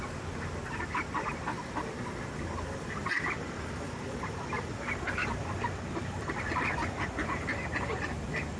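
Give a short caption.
A flock of mallards giving many short, scattered quacks and low calls.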